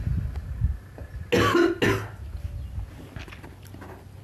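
A person coughs twice in quick succession, about one and a half seconds in.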